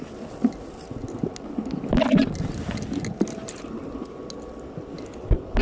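Close handling noise: short rustles and scattered knocks, the loudest about two seconds in and two sharp ones near the end.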